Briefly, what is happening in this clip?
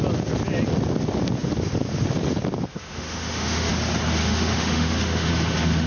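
Electric-converted Glastron speedboat running at cruising speed, about 35 km/h: wind buffeting the microphone and water rushing along the hull over a steady low drivetrain hum.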